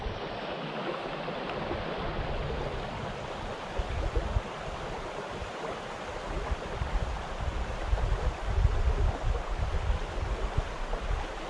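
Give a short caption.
Shallow creek running over rocky riffles.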